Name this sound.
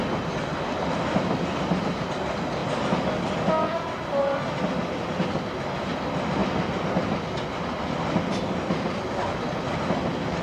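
freight train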